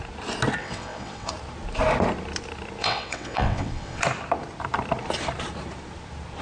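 Ratchet wrench on a socket extension clicking, with scattered sharp metal clicks and knocks, as the 13 mm oil drain plug is worked loose through the skid plate.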